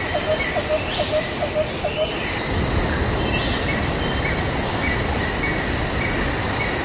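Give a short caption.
Insects chirring steadily in a high, continuous drone.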